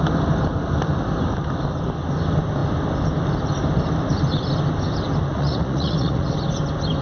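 Car driving slowly on a paved street, heard from inside the cabin: a steady low engine hum with road and tyre noise.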